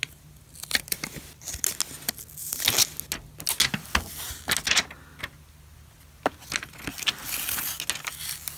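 Hands handling a new iPhone 7 and its cardboard box with plastic inserts: irregular clicks, taps and light rustles of phone, cardboard and packaging, with a short stretch of rustling about seven and a half seconds in.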